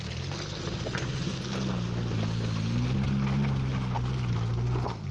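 Suzuki Vitara 4x4's engine pulling under load up a muddy rutted slope. The engine note rises and gets louder about halfway through, then drops off sharply near the end, with scattered short knocks from the vehicle working over the ruts.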